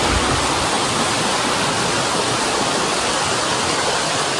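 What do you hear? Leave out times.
Mountain creek rushing over rocks, a steady wash of water noise.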